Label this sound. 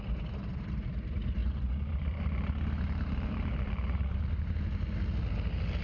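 aircraft engine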